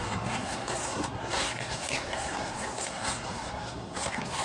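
A neighbour's lawn mower running faintly and steadily, under light clicks and rustles of a deck of oracle cards being handled and fanned out.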